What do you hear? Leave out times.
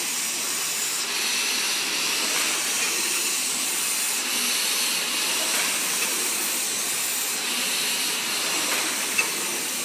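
Paper collating machine running: a steady hiss.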